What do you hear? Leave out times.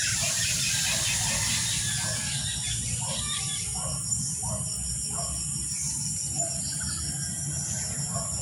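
Rural outdoor ambience of insects and birds.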